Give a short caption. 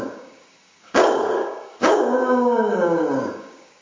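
Basset hound baying: about eight or nine loud, drawn-out howling barks in a row, each starting suddenly and falling in pitch. Left home alone, the dog is showing separation anxiety.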